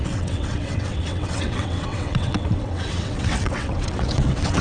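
Kitchen knife slicing a fillet off a raw fish along the rib bones: soft scraping of the blade over flesh and bone, with scattered small clicks that grow a little louder near the end.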